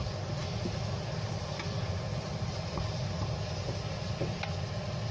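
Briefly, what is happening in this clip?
Chopped onions, red capsicum and turmeric frying in oil in a stainless steel pot: a steady sizzle over a steady low hum, with a few faint clicks.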